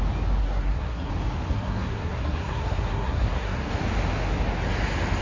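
Street traffic: a steady low rumble of passing cars.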